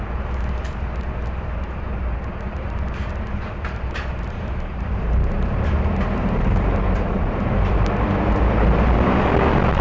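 The bus's Mercedes-Benz OM-904LA four-cylinder turbo-diesel engine, driving through its Allison automatic transmission, gives a steady low rumble that grows louder from about halfway through.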